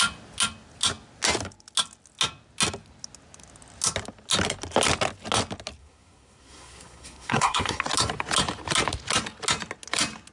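Arc welder laying short tack welds that fix a nut to the car's frame, a quick series of sharp crackling pops with a short pause about two-thirds of the way through.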